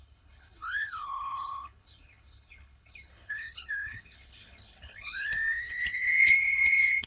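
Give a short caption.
Alexandrine and Indian ringneck parakeets calling.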